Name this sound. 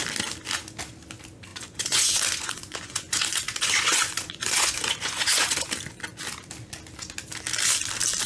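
foil wrapper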